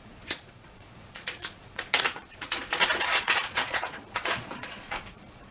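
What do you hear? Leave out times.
Plastic treat bag crinkling and crackling as it is handled and rummaged in: a few single crackles.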